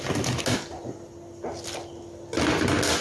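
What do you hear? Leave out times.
Scattered knocks and clatter of kitchen handling as vegetables are put into a pot of soup, over a steady low hum.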